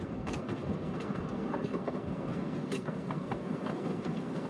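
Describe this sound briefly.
Miniature railway train running along the track: a steady rumble with scattered sharp clicks of the wheels over the rail joints.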